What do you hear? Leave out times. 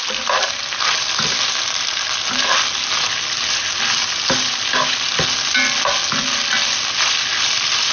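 Thin-sliced beef sizzling and searing in hot oil in a cast-iron pot, with a steady hiss. A spatula scrapes and clicks against the pan now and then as the meat is turned to brown the other side.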